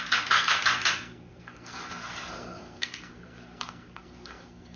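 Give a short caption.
HO-scale slot cars running on a plastic slot-car track.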